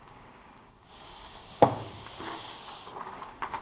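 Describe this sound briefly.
Footsteps crunching over a floor littered with broken wood and plaster.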